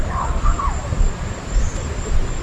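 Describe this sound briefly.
Steady high-pitched chorus of crickets.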